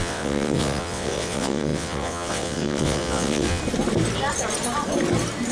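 Indistinct chatter of a group of men talking outdoors, with irregular dull knocks about once a second.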